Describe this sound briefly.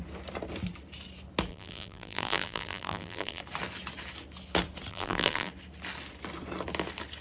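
Reformed gym chalk crushed and crumbled by hand: an unbroken run of crisp, crunchy cracks and snaps as chalk pieces break, with softer crumbling of chalk powder between them.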